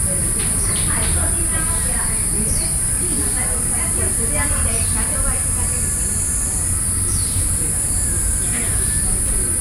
民意里, Hualien City - in the Park
Birdsong, Morning at Park, Many older people are sports and chat
Binaural recordings
Hualien County, Taiwan, August 2014